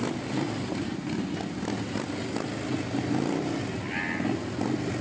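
Several Harley-Davidson V-twin motorcycle engines running near idle as the bikes creep along at a crawl, a steady low rumble.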